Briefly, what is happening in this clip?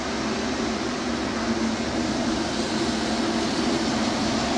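Steady rush and low drone of large ventilation or extraction fans running in a boat paint shed.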